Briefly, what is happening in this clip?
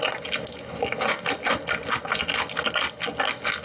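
Close-miked mouth sounds of chewing raw yellowtail sashimi.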